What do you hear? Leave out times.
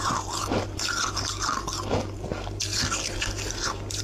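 Close-miked biting and crunching of soft, powdery ice blocks layered with matcha powder, one crisp crunch after another with chewing in between.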